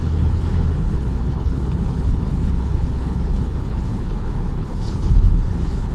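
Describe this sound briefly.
Car driving, heard from inside the cabin: a steady low engine and road rumble.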